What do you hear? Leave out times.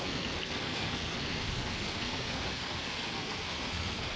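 Steady rain falling, with low rumbles of thunder.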